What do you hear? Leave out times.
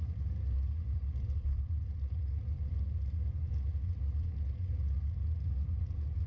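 Steady low wind rumble on the microphone of a camera riding along on a road bike in motion.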